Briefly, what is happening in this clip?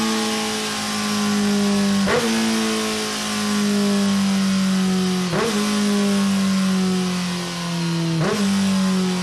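Kawasaki Z900's inline-four engine through a Delkevic 13-inch tri-oval stainless steel end can and de-cat exhaust. Revs fall to a steady idle.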